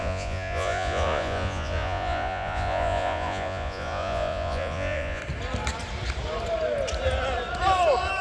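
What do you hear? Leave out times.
Basketballs bouncing on a hardwood court during a team practice drill, with shouted voices and echo from the large arena.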